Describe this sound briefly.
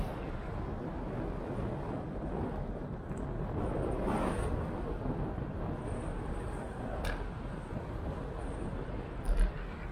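Wind buffeting the microphone of a handlebar-mounted action camera on a moving bicycle, a steady rushing noise with a few sharp knocks.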